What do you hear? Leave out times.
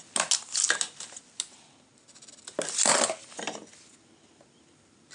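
Hand-tool handling noises: a pencil scratching lines onto a pine 2x4 along a steel combination square, with metal clinks and clatters as the square and a tape measure are picked up and set down on the bench.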